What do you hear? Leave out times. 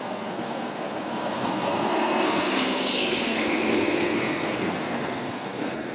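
Road traffic: cars and SUVs driving past on a multi-lane avenue, a steady tyre-and-engine rush.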